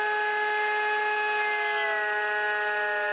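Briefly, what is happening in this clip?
Vacuum cleaner motor, fed through a variac, spinning a CD on its shaft.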